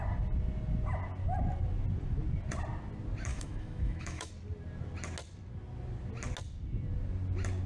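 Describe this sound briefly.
An H&K G36C airsoft electric rifle fired one shot at a time, each a sharp crack.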